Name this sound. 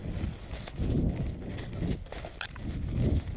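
airsoft gun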